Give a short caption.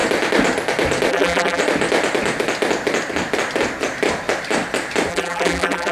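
Two skipping ropes whipping round in speed double-unders, their rapid, continuous taps and slaps on the gym floor mixed with the jumpers' landings.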